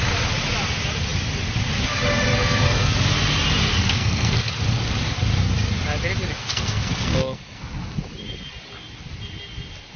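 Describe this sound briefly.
Road traffic on a rain-wet street: a steady engine drone with road noise, and vehicle horns tooting a few times.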